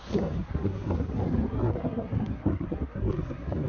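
Wind buffeting a handheld phone's microphone, a loud, uneven low rumble, with fingers rubbing on the phone close to the mic.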